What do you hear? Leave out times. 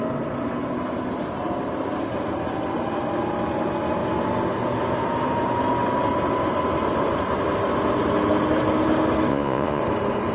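Sur-Ron X electric dirt bike riding along.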